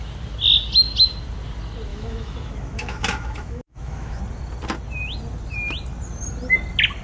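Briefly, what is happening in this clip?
Several birds chirping and calling: short runs of five or six quick, bright notes that come back several times, with single short upswept whistles in between.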